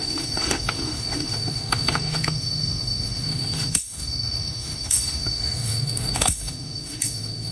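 Five sharp clicks, a second or so apart, in the second half, over a steady faint high whine and a low hum.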